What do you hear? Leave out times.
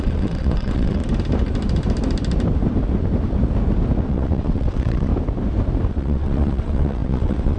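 Riding noise of a motor scooter on the move: steady wind rushing over the microphone, with the scooter's engine running underneath. A higher engine whine comes through a few times.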